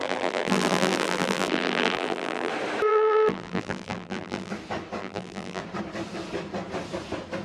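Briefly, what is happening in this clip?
Steam locomotive working a train.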